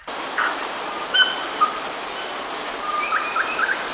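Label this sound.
songbird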